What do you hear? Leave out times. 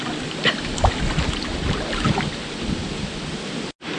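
Wind buffeting the microphone over moving water.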